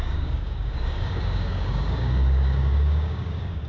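The diesel engine of a 1984 Peterbilt 362 cabover truck, heard from inside the cab, pulling away under load with a steady high whine above the rumble. The engine note swells about two seconds in, then drops near the end as the driver shifts gears.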